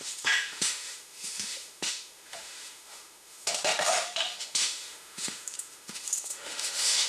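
Scattered knocks, clinks and rustles of tools and a steel trailer ramp being handled. The activity picks up about halfway through.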